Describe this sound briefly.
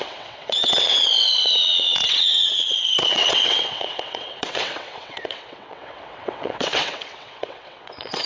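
Consumer aerial fireworks going off in quick succession: a run of sharp bangs and crackles.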